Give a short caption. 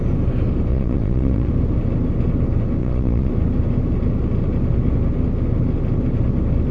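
Mercedes-Benz Actros truck's diesel engine idling steadily, a low even rumble heard from inside the cab.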